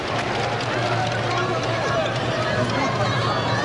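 Basketball arena crowd noise: many voices talking and calling out at once, steady in level, with no single sound standing out.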